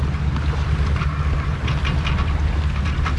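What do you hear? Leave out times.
Wind buffeting the microphone on the deck of a sailing yacht under way in a fresh breeze, a steady low rumble.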